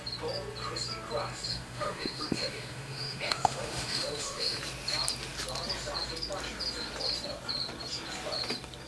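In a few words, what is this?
cricket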